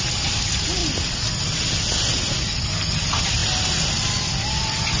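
Water showering from a metal watering can's rose onto leafy tobacco seedlings, a steady spraying patter.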